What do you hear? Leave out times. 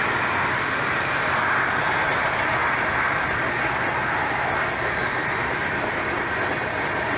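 Norfolk Southern mixed freight train's cars rolling past: a steady noise of steel wheels running on the rails.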